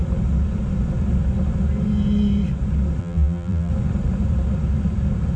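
Trane gas package unit running in heating mode, burners lit and its fans going: a steady low rumble.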